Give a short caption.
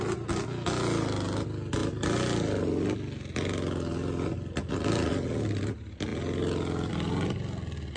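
Off-road 4x4's engine revving hard in repeated bursts as it claws up a steep mud slope. The note rises and falls with short lifts off the throttle, and there is some clatter and scraping from the vehicle.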